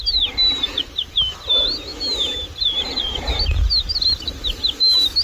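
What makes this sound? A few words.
bird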